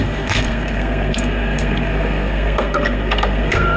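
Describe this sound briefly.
Small sharp clicks, spaced unevenly, as coaxial attenuators and connectors are handled and screwed together, over a steady hiss.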